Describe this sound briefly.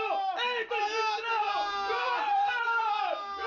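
Men yelling in celebration of a goal: loud, unbroken shouting with no words, the pitch repeatedly swooping down.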